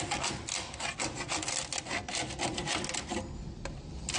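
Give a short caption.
A metal scraper blade worked under a finished, thick swiftlet nest on a wooden nest plank, with fast irregular clicks and cracks as the nest is pried loose.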